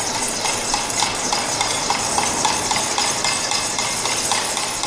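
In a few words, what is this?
cocktail stirring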